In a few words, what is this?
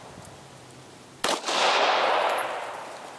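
pistol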